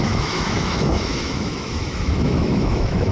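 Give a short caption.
Jet aircraft roaring, swelling and fading as it flies over, with wind buffeting the microphone.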